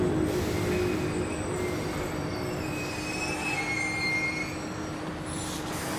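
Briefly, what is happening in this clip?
Subway car interior running noise: a steady low rumble.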